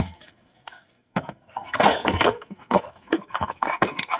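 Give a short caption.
Foil trading-card pack wrappers and their cardboard box being torn open and crinkled by hand. The crackling comes in three long stretches with short pauses between.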